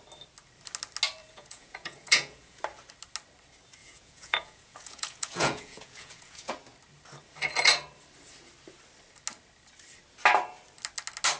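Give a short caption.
Metal vise being tightened by hand on old hard-plastic action figures: irregular sharp clicks and metallic clinks, a few at a time with short pauses between.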